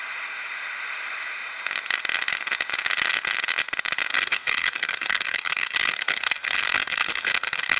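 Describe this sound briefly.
Ground fountain firework spraying sparks with a steady hiss.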